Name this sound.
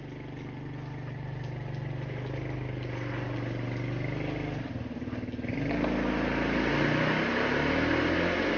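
ATV engine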